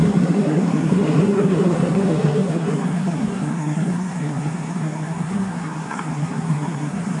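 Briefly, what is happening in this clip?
Electric RC model biplane flying, its brushless motor and 13x8 propeller giving a steady drone with a faint tone that drifts in pitch as the plane moves about the sky.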